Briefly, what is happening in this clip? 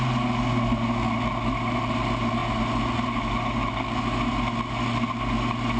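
Spec Racer Ford race car engine running hard under load.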